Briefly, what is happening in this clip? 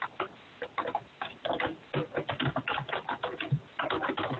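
Computer keyboard typing.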